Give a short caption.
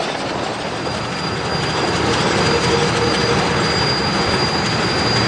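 Shay geared steam locomotive's whistle blown in two long blasts.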